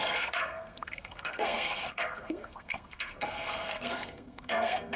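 Grape juice being stirred with a steel ladle in a large metal pot: the liquid swishes and sloshes, with several sharp knocks of the ladle against the pot. The stirring is dissolving sugar just added to the juice.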